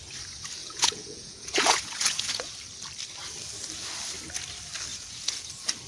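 Water sloshing and splashing in a bamboo-framed hand net as the catch and pond weed are sorted through by hand, with scattered wet clicks and a few louder splashes, the loudest about one and a half seconds in.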